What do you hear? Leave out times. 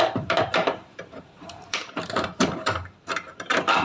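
Hand tools working on the plastic control-panel housing of an Electrolux washing machine while the door switch is taken out: irregular clicks, knocks and scrapes of pliers and a screwdriver against plastic and wiring.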